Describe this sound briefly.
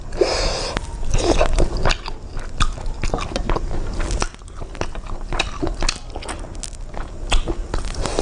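Close-miked eating: a person biting and chewing a mouthful of food, with many small clicks and mouth noises.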